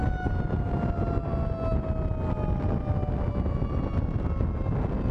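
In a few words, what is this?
siren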